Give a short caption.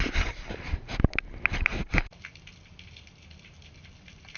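Underwater sound through a GoPro housing: a steady crackle of water with bubbles and short knocks while the diver handles the catch.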